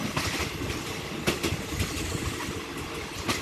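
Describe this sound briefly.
Passenger train running on jointed track, heard from inside a carriage at the window: steady wheel rumble with repeated clickety-clack of the rail joints.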